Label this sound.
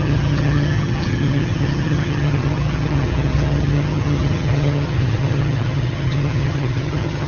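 road traffic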